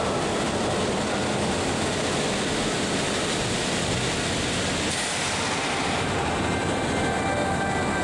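Subway train pulling into the station and slowing alongside the platform: a steady, loud rush of wheel and running noise. Thin high whines come in over the last couple of seconds as it brakes.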